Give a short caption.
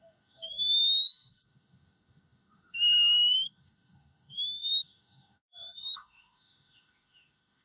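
Male oriental magpie-robin singing.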